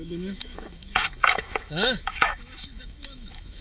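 Several sharp clicks and knocks of paragliding harness gear being handled, the loudest about two and a half seconds in.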